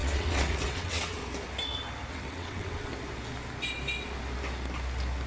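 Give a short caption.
Street traffic on a wet road: a steady low engine rumble from vehicles nearby.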